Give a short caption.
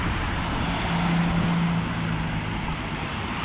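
Street traffic noise with a vehicle engine passing close by.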